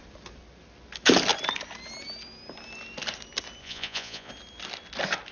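A camera shutter and flash fire about a second in, followed by the flash unit's rising high whine as it recharges. Scattered small clicks and rustling fill the rest.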